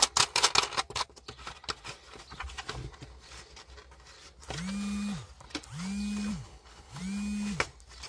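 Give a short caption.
Plastic clicking and scraping as an old 12-volt cigarette-lighter socket is worked loose from a car's dash panel.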